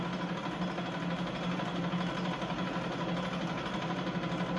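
Electric starter cranking a Kawasaki JS440 jet ski's two-stroke twin engine with the choke on, turning it over steadily without it firing: no fuel has yet reached the engine.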